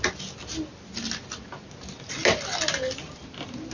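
Mostly near silence, broken by faint scattered clicks and rustles of a thin wicker strip being wound and pulled around a basket handle, with one sharper click about two and a half seconds in.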